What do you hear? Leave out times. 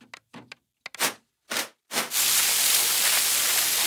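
A handful of short knocks and clatters.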